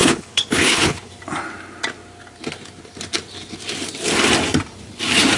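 Flat-blade screwdriver scraping and clicking against the fare box's metal tower as its top is pried apart at a gasket seam that is stuck: a few short scrapes with light clicks between them.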